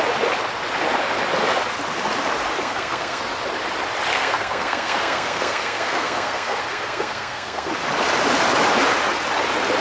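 Small sea waves washing against a rocky shore, fading in and then rising and falling in slow swells.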